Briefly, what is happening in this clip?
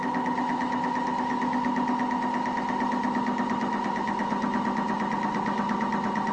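Moore jig borer running, its spindle turning a boring head that cuts a 5/8-inch radius into the part. It is a steady machine hum with a constant high whine.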